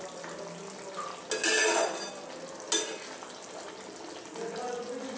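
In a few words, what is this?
cooking pan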